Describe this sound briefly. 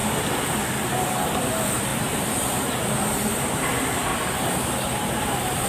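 Steady background drone with a faint low hum, even in level throughout.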